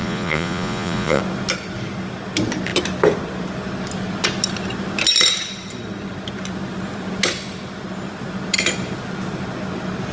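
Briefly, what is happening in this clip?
Irregular metal clinks and taps as a metal hand mould for pewter cup handles is opened and the freshly cast pewter pieces are handled on a metal work plate.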